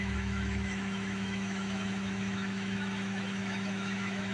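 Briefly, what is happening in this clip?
Steady engine hum of a fire engine running at the scene.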